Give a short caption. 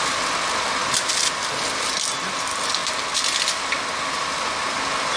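Automatic shrink sleeve labeling machine running with a steady hum, hiss and a constant mid-pitched whine.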